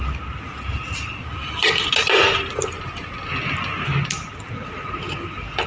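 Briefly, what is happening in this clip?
Small plastic wire connectors clicking and rattling as they are handled and plugged together in a scooter's wiring harness: scattered sharp clicks.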